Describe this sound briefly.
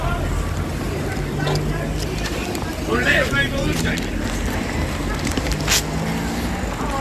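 Street ambience: a vehicle engine running with a steady low rumble, with voices in the background.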